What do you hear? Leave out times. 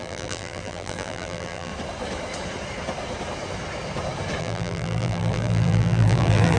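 VRE commuter train passing at speed, its bilevel gallery cars clattering over the rails.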